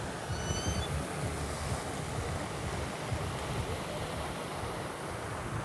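Steady splashing of a plaza fountain's water jets falling into the basin, an even rushing noise. A brief faint high chirp sounds about half a second in.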